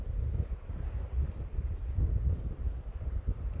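Wind buffeting the microphone outdoors: a steady low rumble with no clear tone in it.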